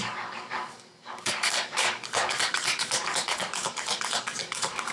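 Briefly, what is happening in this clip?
A deck of tarot cards being shuffled by hand before the next card is drawn.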